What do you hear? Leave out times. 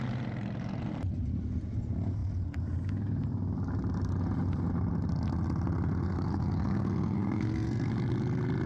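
Motorcycle engines running and accelerating on a winding road, their pitch gliding up and down. The sound changes abruptly several times, as clips are cut together.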